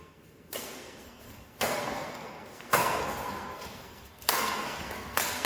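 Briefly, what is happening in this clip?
Badminton rackets striking a shuttlecock in a rally.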